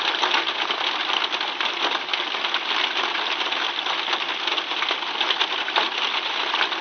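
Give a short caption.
Steady rain falling in a garden, a constant hiss of drops thick with small, sharp ticks as they strike nearby surfaces.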